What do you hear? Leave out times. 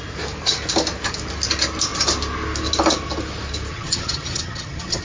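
A pug snuffling and pawing at a tennis ball on a concrete floor: scattered short clicks and scrapes.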